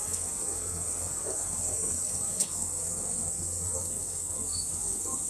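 Low hum of a PAZ 320540-22 bus's ZMZ-52450A engine, running on LPG, heard from the cabin. Over it a steady high hiss sets in suddenly and fades out about six seconds later, with one sharp click about halfway through.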